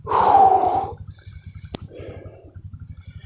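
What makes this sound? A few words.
motorcycle engine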